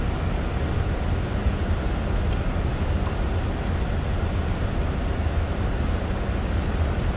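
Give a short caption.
Steady flight-deck noise of a Boeing 747-400 in flight on approach: a constant rush of air and engine sound, heaviest in the low end, with a few faint clicks.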